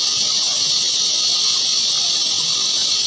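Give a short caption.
A steady high-pitched hiss.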